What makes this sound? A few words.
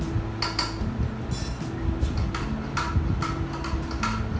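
spoon and bowl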